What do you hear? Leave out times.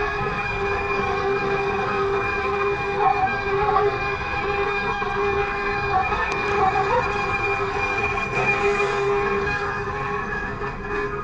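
Solo soprano saxophone sustaining long, unbroken notes.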